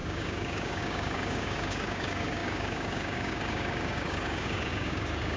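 Escorts 435 tractor's diesel engine working steadily under load while its PTO-driven rotavator churns dry soil. The engine is under a little strain, with the rotavator spun at about double its set speed by the 1000 rpm PTO.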